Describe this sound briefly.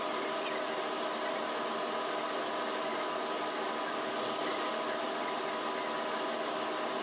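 A steady background hum of several held tones over a faint hiss, unchanging throughout.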